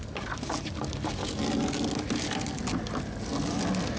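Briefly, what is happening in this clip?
Small motorboat's engine running steadily, with scattered knocks and clatters of gear handled on board.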